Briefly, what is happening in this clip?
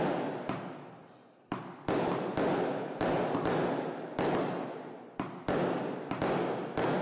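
Bright Star Xtreme 'Ravaging Torment' 86-shot compound barrage firework cake firing.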